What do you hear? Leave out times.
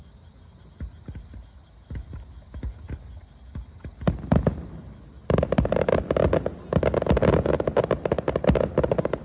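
Aerial fireworks going off: scattered sharp bangs of bursting shells.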